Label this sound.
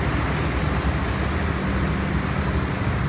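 diesel generator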